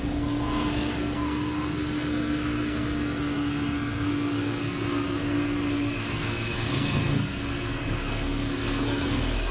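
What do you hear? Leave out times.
Heavy diesel engines running steadily.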